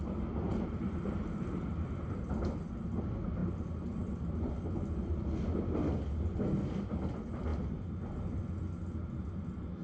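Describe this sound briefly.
London Underground S7 Stock train on the Hammersmith & City line running at speed, heard from inside the carriage.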